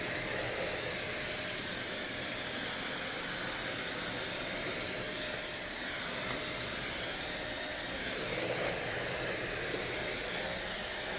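Perry Smith PS7000 corded stick vacuum with its 700 W cyclone motor running steadily at full suction, a rushing air noise with a steady high whine on top, as the floor head is pushed back and forth over a laminate floor.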